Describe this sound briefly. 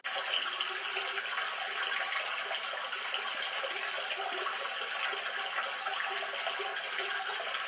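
Running stream water, a steady rushing and babbling.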